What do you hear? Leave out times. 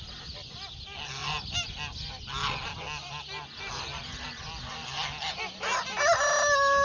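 A flock of white and grey domestic geese honking, with many short, overlapping calls throughout.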